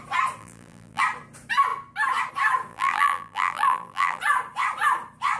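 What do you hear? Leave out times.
Puppy barking.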